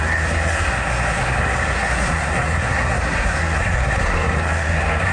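Boat engine running at a steady low drone.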